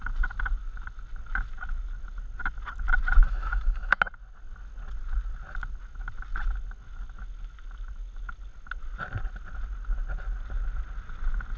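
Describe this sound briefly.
Mountain bike descending a rough dirt singletrack, heard from a helmet camera: wind rumbling on the microphone over the rattle and knock of the bike and its tyres on dirt and stones, with a steady buzz.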